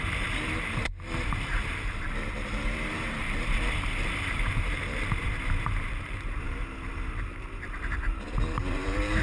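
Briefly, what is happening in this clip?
Dirt bike engine revving up and down as it is ridden over a trail, with wind rushing over the helmet-mounted microphone.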